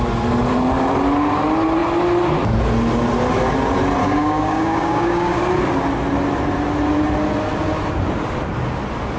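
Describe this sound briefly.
A car engine accelerating hard through the gears, heard from inside the cabin: its note climbs and drops back at each upshift, again and again.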